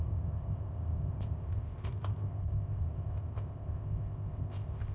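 Steady low rumble of background room noise, with a few faint clicks and crinkles from a plastic pouch of wax melts being handled.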